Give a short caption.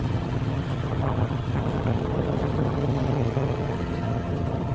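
Skid steer loader's engine running steadily under load while the bucket lifts and tips snow, with a strong low hum and a few pitched tones drifting above it.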